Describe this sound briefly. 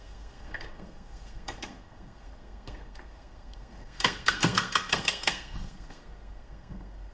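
Ratchet of a torque wrench clicking on a duralumin stud clamped in a bench vise. There are a few single clicks.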